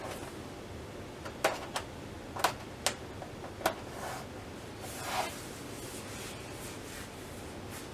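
Hands handling the edge of a TV's LCD panel: about five light, sharp clicks over two seconds, then a short rustle.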